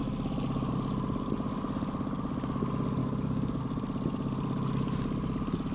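Mercury outboard motor running steadily at trolling speed, close by, with an even low hum and a few faint clicks.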